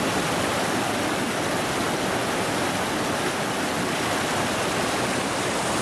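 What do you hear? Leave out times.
Fast mountain river rushing over rocks and pouring over a low log weir: loud, steady rushing water.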